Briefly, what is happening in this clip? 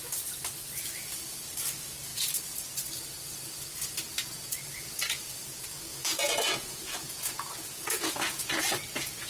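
Cooking sounds at a wood-fired stove: scattered clinks and clanks of a metal pot and utensils over faint sizzling.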